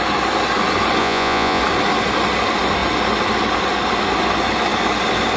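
Electric kettle boiling with its lid open: a steady rushing, bubbling noise from the water at a full boil.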